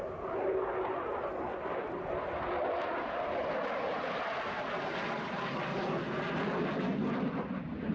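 F-16AM Fighting Falcon's Pratt & Whitney F100 turbofan, a loud, steady, crackling jet noise as the fighter flies a display manoeuvre; its pitch drops about eight seconds in.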